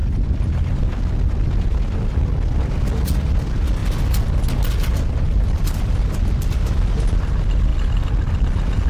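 Deep, loud earthquake rumble with scattered rattling and clattering of loose objects shaking.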